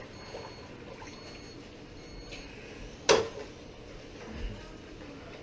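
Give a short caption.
Tortilla deep-frying in hot oil in a pot, a steady bubbling sizzle.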